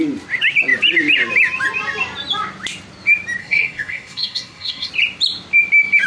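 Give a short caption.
Caged green leafbird (cucak ijo) singing loudly: runs of quick chirps and rapid trills, phrase after phrase with short breaks.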